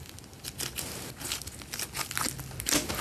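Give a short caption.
Hands squeezing and kneading a large mass of glossy slime, making irregular sticky pops and crackles in clusters, with a couple of quieter pauses.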